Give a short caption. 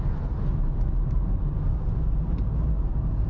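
Steady road and engine rumble inside a moving pickup's cabin at expressway speed, heavy in the low end.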